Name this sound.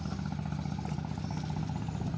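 engine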